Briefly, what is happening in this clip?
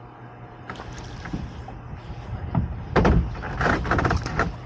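Irregular knocks and clunks with splashing as a small dinghy is worked into the shallows with an oar and a man climbs over the side into the water.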